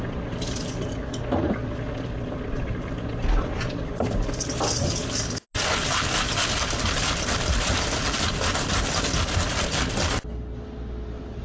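A hand in a thin plastic glove tossing seasoned salad greens in a stainless steel bowl, making a dense crinkling, squishing rustle from about six seconds in until it stops abruptly near ten seconds. Before that come a few light taps and clicks as the seasonings go in.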